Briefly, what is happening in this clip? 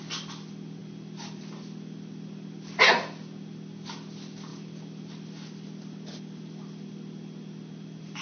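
A dog playing.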